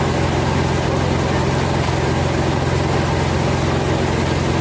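A motor running steadily with a loud, even low drone.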